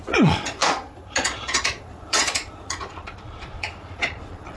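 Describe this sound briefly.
Irregular metallic clinks and clicks of a wrench working on bolts and of steel pins and chain on a Ruegg three-point hitch during assembly.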